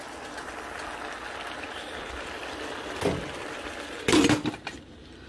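A pot of pasta and spinach cooking on the stove with a steady hiss, with a soft knock about three seconds in. A little after four seconds a glass pot lid clanks onto the pot, the loudest sound, and the hiss then drops lower.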